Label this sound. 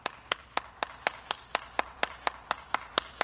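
hand clapping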